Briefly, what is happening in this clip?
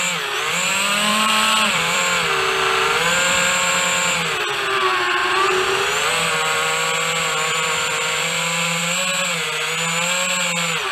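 FPV quadcopter's brushless motors whining, heard from on board, the pitch rising and falling constantly with the throttle.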